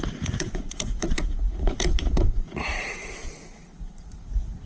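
Screw cap of a plastic motor-oil bottle being twisted open: a quick run of sharp plastic clicks, then a short hiss. Wind rumbles on the microphone underneath.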